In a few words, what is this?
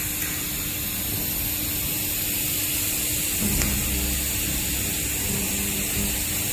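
welding torch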